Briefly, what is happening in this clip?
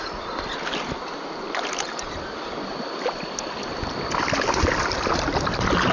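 Stream water running steadily.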